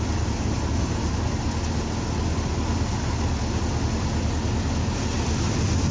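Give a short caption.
Tractor-driven threshing machine running steadily as chickpea plants are fed into it.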